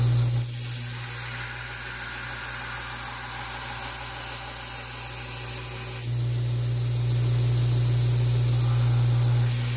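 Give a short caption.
Wilmont LB1000 2x72 belt grinder running, its motor humming steadily while a steel knife blade is ground against the abrasive belt.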